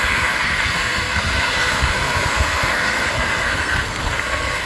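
Car tyres hissing and swishing through standing floodwater on a street, a steady wash that eases off about three and a half seconds in, over a low rumble.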